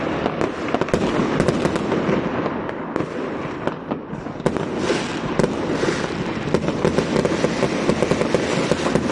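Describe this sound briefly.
Aerial fireworks going off in quick succession.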